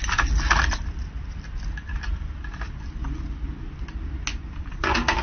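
Clear plastic lure packaging crinkling and rustling as a blade-bait lure is pulled out, with small metallic clinks and jingles from its dangling metal blade and treble hooks. Most of the crackling comes in a burst at the start and again about four and a half seconds in, with scattered ticks in between.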